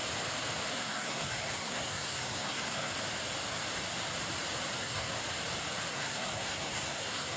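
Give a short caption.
Wide, low waterfall pouring over a rock ledge: a steady, loud rush of falling water with a strong hiss.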